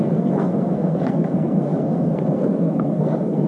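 Footsteps crunching on a gravel path, a steady gritty noise with a few faint clicks of stones.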